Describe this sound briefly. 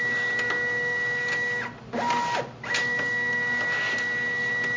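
Brother MFC-J1010DW's automatic document feeder scanning three pages one after another.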